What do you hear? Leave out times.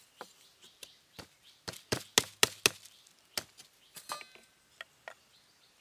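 Machete blade chopping and shaving a small wooden stick in quick bursts of sharp chops.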